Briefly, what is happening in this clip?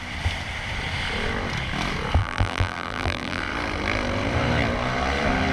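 Motocross bike engine heard from a camera mounted on the bike, revving hard and repeatedly rising and falling in pitch as the rider shifts and throttles through the dirt track, with short thumps over the ground.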